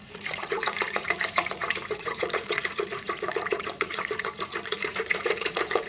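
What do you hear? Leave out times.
Milk pouring from a carton into a plastic blender jar.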